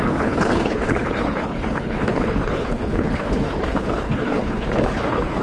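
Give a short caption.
Trail-riding noise: wind on the microphone and tyres rumbling over rough, muddy ground, a steady dense rush.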